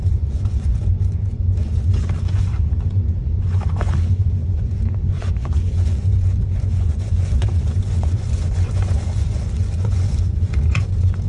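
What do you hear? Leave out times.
Light clicks and handling noises of metal binder rings being snapped closed through a resin notebook cover.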